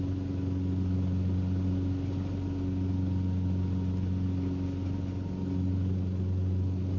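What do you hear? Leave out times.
Cabin drone of a Saab 340's General Electric CT7 turboprop engines and propellers during landing and rollout, a steady multi-tone hum.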